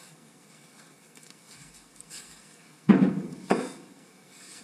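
Two heavy metal clanks about half a second apart, a little past halfway, each with a short ring: a yellow hydraulic bottle jack being put away against metal.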